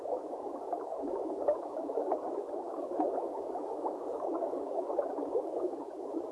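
Steady underwater bubbling and gurgling, a dense stream of small bubbles with no deep or high tones.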